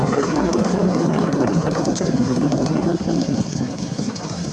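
A de Havilland DH.60 Moth biplane's piston engine droning as it flies low past, mixed with a heavy, steady rumble of wind buffeting the microphone.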